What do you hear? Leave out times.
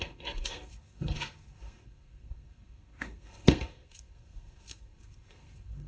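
Paper strips being handled and glued with a glue stick: soft paper rustling with scattered light clicks and taps.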